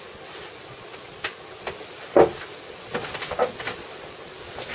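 Whiteboards being handled and swapped by hand: a few light taps and knocks, one louder knock a little over two seconds in, followed by a cluster of smaller taps.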